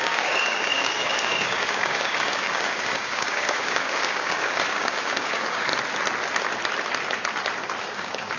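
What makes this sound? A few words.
applause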